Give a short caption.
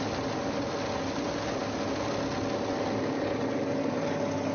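Plastic shredder running steadily and chopping plastic into small flakes: a continuous machine drone with several steady tones over a noisy rush.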